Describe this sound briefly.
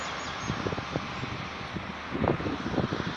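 Cars passing one after another on a two-lane road, each a swell of tyre and engine noise that rises and fades, five passes in all.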